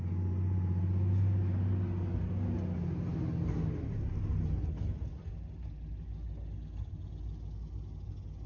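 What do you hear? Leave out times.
Ford 4.9-litre straight-six engine of a 1950 Grumman Olsen curbside van pulling about 5,000 lb on a trailer, growing steadily louder as it approaches.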